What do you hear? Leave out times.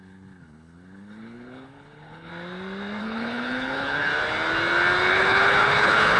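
A 600 cc sportbike engine pulling away and accelerating.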